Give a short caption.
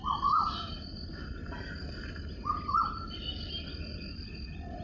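Wild birds calling and chirping in short repeated calls over a steady high insect drone.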